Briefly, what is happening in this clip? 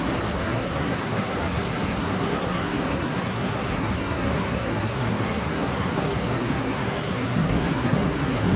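Heavy rain falling in a steady, dense hiss.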